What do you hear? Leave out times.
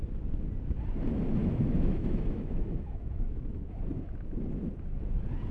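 Wind from a tandem paraglider's flight rushing over a selfie-stick camera's microphone.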